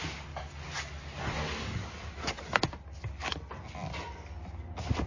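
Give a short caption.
A plastic storage tote and boxes being handled and opened: scattered knocks and clunks with scraping and rustling, over a steady low hum.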